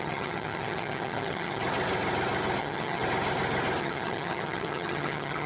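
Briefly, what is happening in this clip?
Tractor engine idling steadily, an even, continuous running sound.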